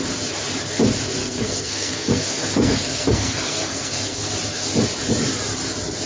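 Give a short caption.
A whiteboard being wiped clean by hand.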